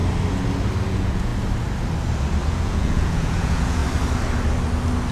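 Street traffic: car engines running and vehicles passing close by, a steady low rumble.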